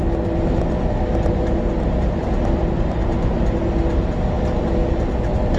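Steady engine drone and road noise inside a semi-truck's sleeper cab while driving, with a faint steady hum running through it.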